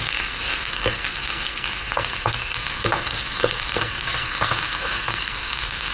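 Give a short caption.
Ground pork sizzling as it browns in a hot pan over a high-output butane burner, with a utensil scraping and clacking against the pan as the meat is broken up.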